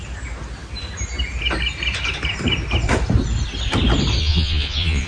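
A bird calling outdoors: about a second in, a quick run of about eight short high notes, over a low rumbling background noise.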